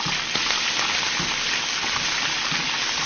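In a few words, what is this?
frying food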